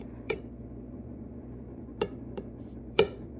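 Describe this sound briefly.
Table knife clicking and scraping against a plate and bread while spreading butter.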